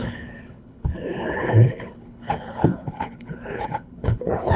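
Hands handling toy packaging, a clear plastic blister tray in a cardboard box: rustling and rubbing about a second in, then a few light taps and knocks.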